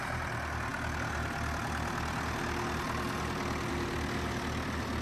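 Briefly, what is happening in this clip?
Doe 130 double tractor's twin Ford 5000 diesel engines running steadily.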